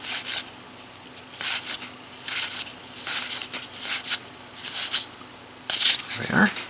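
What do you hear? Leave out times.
Dragon Ball GT trading cards being slid one by one across each other as a hand flips through a pack.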